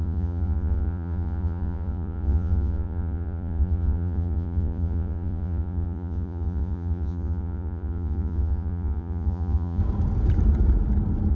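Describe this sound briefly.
A car driving along a road.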